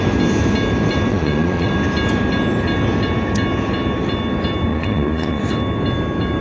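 Train rolling away from the crossing: a steady low rumble that fades slightly, with several steady high ringing tones held over it.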